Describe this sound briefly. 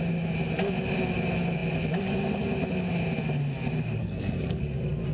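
Aussie Racing Car's four-cylinder Yamaha engine heard from inside the cabin, running on and off the throttle with its note rising and falling in steps.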